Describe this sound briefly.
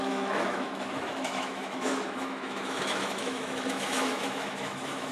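Block-making plant machinery running.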